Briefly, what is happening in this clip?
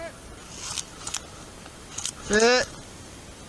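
Sharp single cracks of airsoft pistol shots, about six at uneven intervals.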